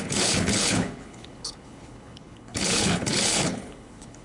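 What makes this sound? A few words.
sewing machine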